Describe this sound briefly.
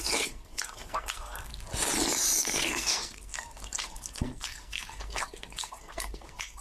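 Close-miked wet chewing and lip smacking of glazed braised pork knuckle, with sticky tearing and squelching as gloved hands pull the meat apart. A dense run of short, sharp clicks and smacks.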